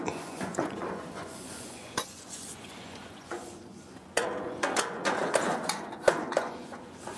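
Metal clanks, knocks and scrapes as the red steel fuel tank and its generator tube are set down and fitted inside the steel case of a vintage Coleman two-burner liquid-fuel camp stove. Several sharp knocks come at irregular moments, the loudest a little after six seconds in.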